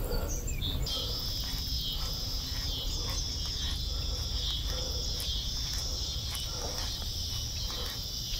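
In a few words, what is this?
insects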